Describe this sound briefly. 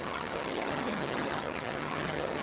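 Shallow river current rushing steadily, with splashing as a wading angler's legs and wooden wading staff push through the water.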